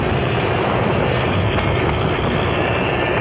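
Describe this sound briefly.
Motorcycle and motorcycle-rickshaw engines running at speed, heard from a moving motorcycle, with steady rushing road and wind noise.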